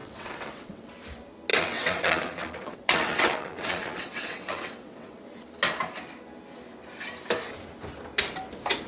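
Metal muffin tins clanking and scraping against the wire oven racks as they are slid into the oven: a run of irregular metal knocks and short scrapes.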